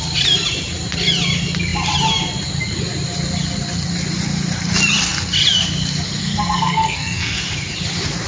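Birds calling: short high chirps that slide downward, repeated every second or so, with a few lower warbling notes, over a faint steady insect drone and a steady low hum.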